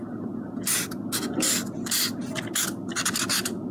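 Sheets of notebook paper being handled and shuffled: a faint run of short, irregular rustles.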